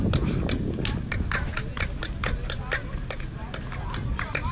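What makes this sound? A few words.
hand clap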